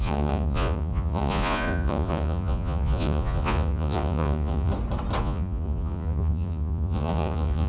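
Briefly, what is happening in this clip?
Footsteps crunching on a dirt and straw floor, with rustling and small knocks from clothing and gear as a person creeps along.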